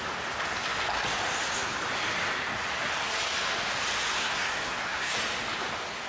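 Ice hockey skate blades scraping and carving the ice with stick clatter during live play, a steady hiss over the rink's background hum, with one sharp stick-on-puck crack about five seconds in.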